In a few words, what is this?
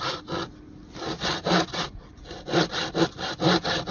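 hand saw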